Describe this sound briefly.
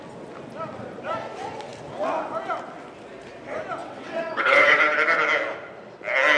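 A roped calf bawling as it is thrown and tied.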